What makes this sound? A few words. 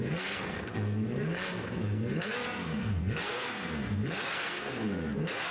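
car exhaust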